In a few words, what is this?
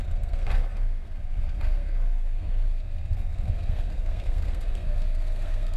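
motorcycle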